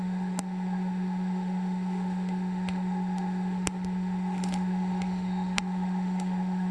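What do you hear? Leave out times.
Egg incubator running with a steady electrical hum, broken by four short sharp ticks spread through it.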